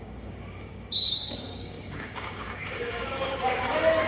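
A referee's whistle blows once, a short shrill steady note about a second in, the signal to start the wrestling from the referee's position. Spectators' voices and shouting then build up.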